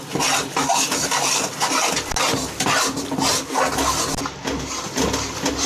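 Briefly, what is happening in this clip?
Steel spatula stirring and scraping through thick besan roasting in ghee in a steel pan, in quick repeated strokes against the metal.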